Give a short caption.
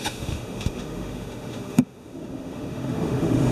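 Laserwash G5 touchless car wash spraying its colour polish foam onto the car, heard from inside the car.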